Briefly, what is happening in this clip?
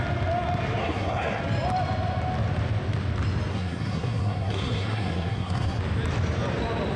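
Basketball game on a hardwood gym court: the ball bouncing as players dribble, sneakers squeaking in short high chirps, and players calling out, all echoing around the large gym.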